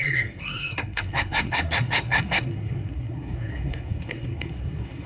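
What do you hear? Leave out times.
Indian ringneck parakeet calling: a few short rising whistles.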